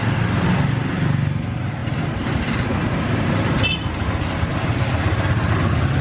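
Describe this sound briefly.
Engine and road noise of a moving small passenger vehicle, heard from inside its open-sided cab as a steady low hum.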